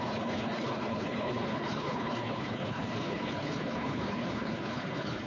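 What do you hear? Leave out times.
Twin WAG-9HC electric locomotives passing close by.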